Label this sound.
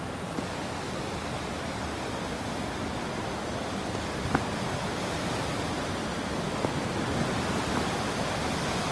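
waterfall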